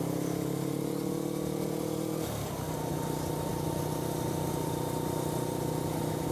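Suzuki GS500F's parallel-twin engine running while riding at town speed, its note dropping and quietening about two seconds in as the throttle closes, then holding steady. Wind rush on the microphone runs underneath.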